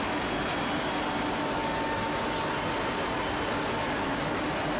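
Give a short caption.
HOMAG BMG 512 five-axis CNC machining centre running.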